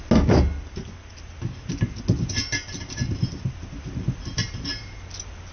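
Steel sprockets and spacers of a Shimano Deore 12-speed mountain-bike cassette knocking and clinking together as they are handled and taken apart. There are two loud knocks about half a second in, then a run of lighter clinks.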